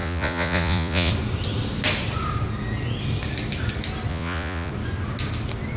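Irregular sharp clicks and taps in quick clusters, the loudest about two seconds in: a small hand-held toy knocking on ceramic floor tiles.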